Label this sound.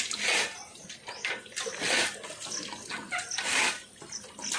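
water splashing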